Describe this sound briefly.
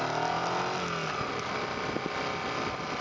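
Yamaha XV750's air-cooled V-twin engine running under way, heard from on the bike, its note rising and falling several times with throttle and gear changes, over a steady rush of riding noise.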